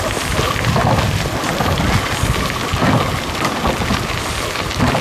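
Wind buffeting the microphone, with scattered light knocks and rustles from a handheld camera in motion.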